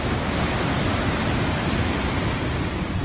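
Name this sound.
waterfall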